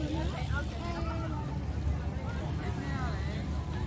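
Indistinct voices of people talking at a distance, over a steady low rumble.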